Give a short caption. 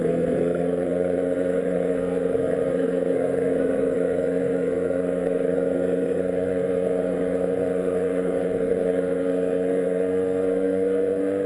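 Kawasaki Ninja ZX-10R SE's inline-four engine heard from the bike, running at a steady pitch while cruising.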